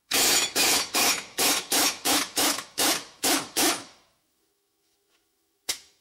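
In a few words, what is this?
impact wrench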